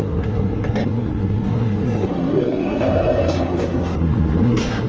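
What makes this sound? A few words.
welding robot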